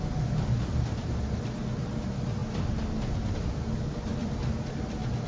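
Steady hiss with a low hum: the room tone of a quiet, darkened house picked up by a camera's microphone.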